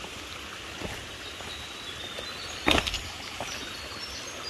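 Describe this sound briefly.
Footsteps over loose creek-bed stones against a steady faint rush of a stream.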